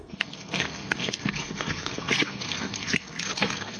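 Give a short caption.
A Great Dane makes a low-pitched vocal sound.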